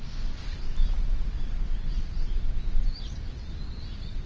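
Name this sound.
bird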